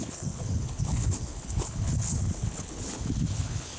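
Soft, irregular footfalls on grass, with a few brief rustles of plants brushing past.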